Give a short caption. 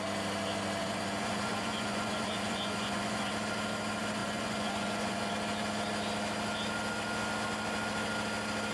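Car engine idling steadily.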